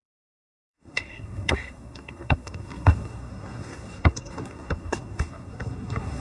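A series of sharp knocks and clicks at irregular intervals over a low background hiss, starting after a second of silence.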